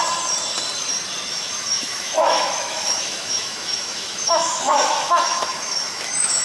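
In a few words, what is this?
hornbill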